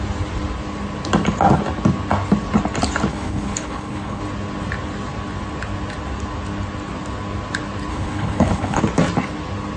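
Small clicks, taps and rustles from a smartwatch and its USB charging cable being handled on a tabletop, in two clusters about one and a half seconds in and about eight and a half seconds in, over a faint steady hum.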